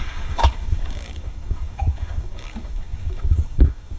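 Irregular clicks and knocks as a Dodge SRT-4 2.4-litre four-cylinder is turned over by hand with a 19 mm socket on the crankshaft bolt, driving the newly fitted timing belt and cam sprockets round. There is a sharp click about two-thirds of half a second in and a louder knock near the end.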